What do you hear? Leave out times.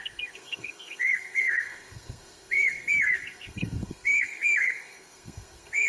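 Three different birds calling in turn.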